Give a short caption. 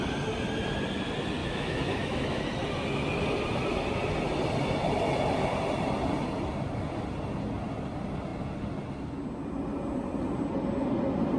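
Bucharest Metro train passing through the station.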